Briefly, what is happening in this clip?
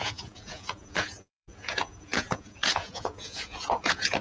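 A deck of tarot cards being shuffled by hand.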